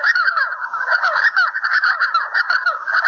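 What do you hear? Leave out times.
Several grey partridges calling together: a dense, unbroken chorus of rapid, overlapping chattering calls with no pause.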